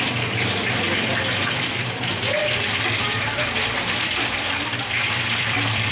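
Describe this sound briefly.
Hot oil sizzling and crackling steadily around a whole fish frying in a wok, over a steady low hum.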